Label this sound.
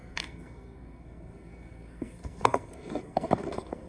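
packaging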